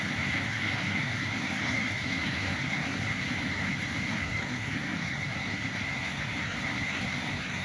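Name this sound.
combine harvester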